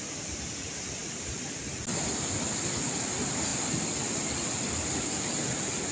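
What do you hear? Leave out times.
River rapids rushing over rock boulders.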